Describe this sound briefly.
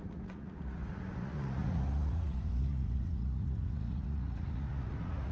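Electric mobility scooter running with a steady motor hum as it rolls off the road onto grass and a driveway.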